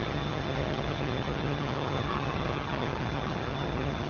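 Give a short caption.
Steady low hum of a large airport terminal hall, from its ventilation and distant crowd.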